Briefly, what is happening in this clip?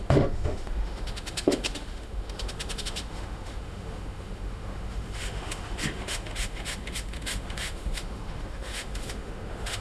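A large kitchen knife slicing a red onion held in the hand, with no board.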